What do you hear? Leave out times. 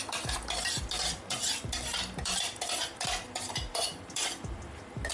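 A wooden spoon scraping and knocking inside a steel mixer-grinder jar and stirring a bowl as ground red chilli and buttermilk paste is emptied into the pickle.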